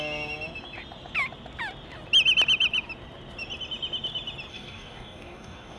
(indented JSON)
{
  "title": "United States Minor Outlying Islands - Laysan albatross dancing ...",
  "date": "1997-12-27 10:25:00",
  "description": "Laysan albatross dancing ... Sand Island ... Midway Atoll ... calls and bill clapperings ... open Sony ECM 595 one point stereo mic to Sony Minidisk ... warm ... sunny ... blustery morning ...",
  "latitude": "28.22",
  "longitude": "-177.38",
  "altitude": "14",
  "timezone": "Pacific/Midway"
}